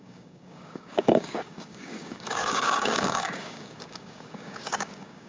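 Close handling noise from a hand working an RC truck's wheel and suspension: a few sharp plastic knocks about a second in, then about a second of scraping rustle, and a couple of clicks near the end.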